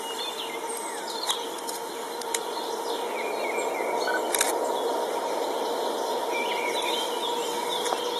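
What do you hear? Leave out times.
Songbirds chirping over a steady distant hum with two held tones, which slowly grows louder. It is a class 750 diesel-electric locomotive approaching along the line, not yet in sight.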